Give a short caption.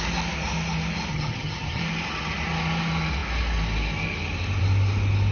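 Toy train set's wagons rattling and clicking over plastic track.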